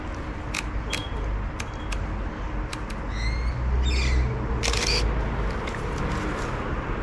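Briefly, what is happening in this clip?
Film SLR camera clicking as photos are taken: several sharp shutter clicks.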